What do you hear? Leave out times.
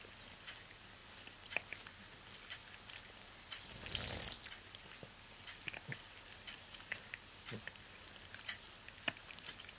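A cat grooming itself, with soft wet licking clicks of its tongue on its paw and fur.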